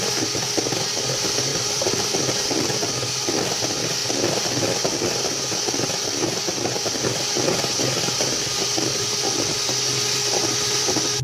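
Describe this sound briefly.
Electric hand mixer running steadily, its twin beaters whipping heavy cream in a bowl as it thickens towards soft peaks.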